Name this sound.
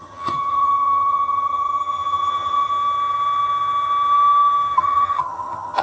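steam whistle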